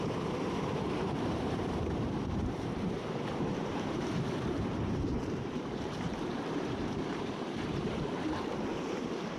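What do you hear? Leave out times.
River rapids rushing and splashing around a small inflatable raft, a steady whitewater rush with occasional thumps and wind on the microphone.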